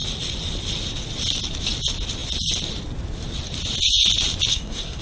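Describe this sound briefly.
Badger brushing its fur against the trail camera.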